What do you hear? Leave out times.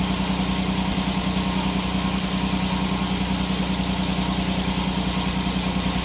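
Engine powering a circular sawmill, running steadily at a constant speed, with no cutting heard.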